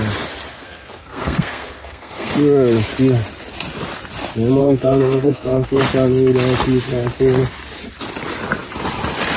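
A man's voice in three stretches: a short one at the start, another about two and a half seconds in, and a longer drawn-out one from about four and a half to seven and a half seconds in, with quieter gaps between.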